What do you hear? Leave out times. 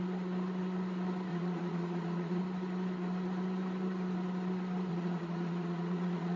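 Small electric motor of a miniature model concrete mixer running with a steady hum.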